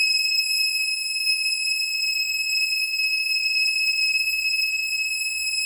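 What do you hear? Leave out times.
Buzzer of a 741 op-amp sound-detector circuit giving one steady, high-pitched tone without a break.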